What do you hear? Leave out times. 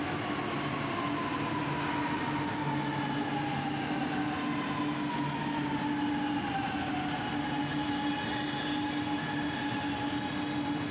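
Chennai Metro train pulling into the platform and slowing.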